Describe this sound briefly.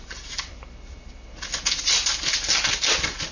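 Trading card pack wrapper crinkling and rustling as a hockey card pack is torn open.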